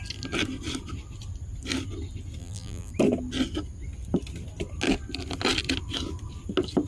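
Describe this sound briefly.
Kitchen knife chopping on a wooden cutting board: irregular taps and knocks with short pauses.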